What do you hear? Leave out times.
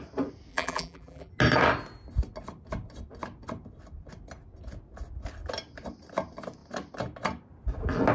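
Clatter of small hard parts being handled and set down on a workbench.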